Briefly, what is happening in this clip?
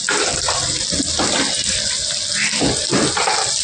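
Vegetables and spice paste frying in a wok with a steady sizzle.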